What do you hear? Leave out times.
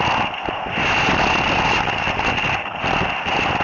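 Rushing noise of skiing downhill at speed: wind buffeting the camera's microphone mixed with skis scraping over packed snow.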